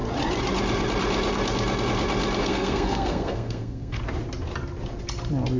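Domestic electric sewing machine stitching at a steady speed, a long basting stitch, as its fast even chatter runs for about three seconds, then slows and stops.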